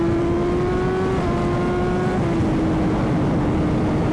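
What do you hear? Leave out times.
Superbike engine running at highway speed under heavy wind rush.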